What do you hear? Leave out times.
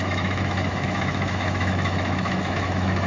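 Kubota DC-70 Plus rice combine harvester's diesel engine running steadily under load while it cuts and threshes rice.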